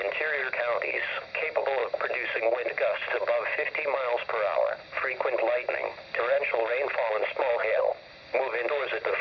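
NOAA Weather Radio broadcast voice reading a hazardous weather outlook about developing thunderstorms, played through a weather alert radio's small speaker. It sounds thin and narrow, with no bass, and pauses briefly near the end.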